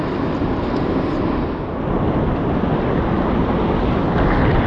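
Rough surf rushing on the shore, with wind buffeting the microphone; the rush swells louder near the end.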